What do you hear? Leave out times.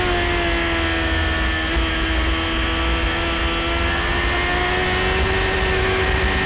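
600 cc racing motorcycle engine running hard at high revs during race laps. Its pitch rises and falls steadily as the bike accelerates and slows, with a few sudden brief drops and changes of pitch at gear changes.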